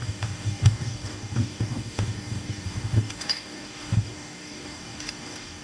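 Hand screwdriver driving a self-tapping screw into a machined metal microphone end plug: a run of irregular low creaks and small clicks for about three seconds, then a single knock about four seconds in. A steady electrical hum runs underneath.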